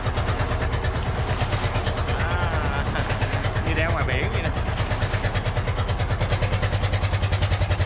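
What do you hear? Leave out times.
A wooden river boat's engine running steadily under way, a loud continuous drone, with the wake splashing along the hull.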